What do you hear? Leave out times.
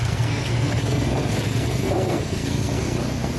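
Vehicle engine running steadily at low revs, a deep continuous drone.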